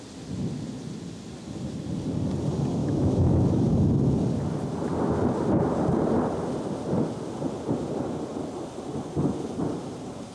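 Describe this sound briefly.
Thunder.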